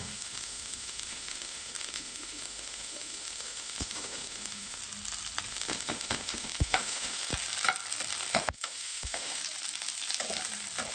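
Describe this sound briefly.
Chopped onions sizzling in hot oil in a nonstick frying pan.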